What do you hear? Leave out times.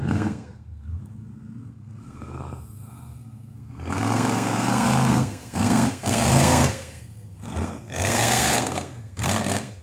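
Jeep engine revving hard in repeated surges, rising and falling, as it spins its mud tires through a mud pit.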